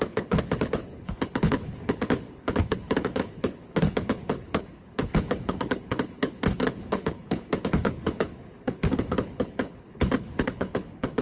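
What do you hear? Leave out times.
Fireworks display.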